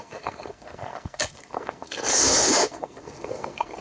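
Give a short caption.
Close-miked slurping and wet chewing of spicy mixed noodles (bibim-myeon): a steady run of small smacking mouth sounds broken by several loud slurps.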